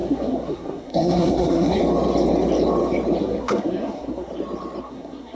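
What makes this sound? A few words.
background noise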